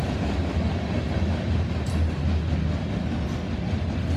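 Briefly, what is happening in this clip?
Freight train cars rolling past at close range: a steady, heavy rumble of steel wheels on the rails, with a few sharp clicks here and there.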